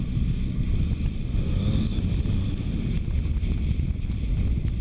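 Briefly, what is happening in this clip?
Dual-sport motorcycle's engine running steadily as it rides along a sandy trail, heard from a camera mounted on the bike, with wind buffeting the microphone.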